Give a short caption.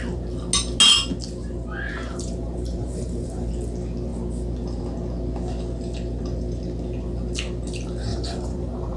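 A metal spoon clinks against a dish.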